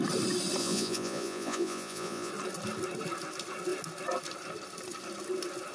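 Underwater sound: a loud rush of exhaled scuba bubbles at the start, fading within about two seconds, then a steady underwater crackle of scattered sharp clicks.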